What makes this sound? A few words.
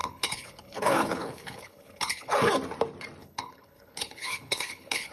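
pot stirring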